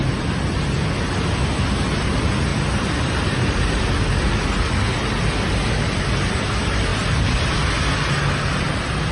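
Storm wind and heavy rain: a loud, steady rushing with a churning low rumble underneath.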